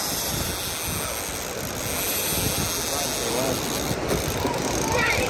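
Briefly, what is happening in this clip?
Steady wind and surf noise, with faint voices in the background.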